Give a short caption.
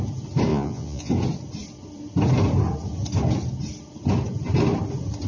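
WETRY M1050 CNC waste-stripping machine running, its stripping head stepping over a die-cut tag sheet and pushing out the waste.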